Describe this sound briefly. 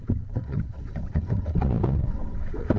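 Sculling in an Edon TS515 single scull: the oars working and splashing in the water and the hull slapping through light chop, with knocks from the rigging on each stroke. Wind buffets the boat-mounted microphone, giving a deep, steady rumble underneath.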